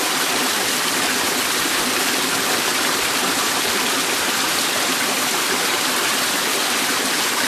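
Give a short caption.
Waterfall: a steady, unbroken rush of falling water splashing into a pool.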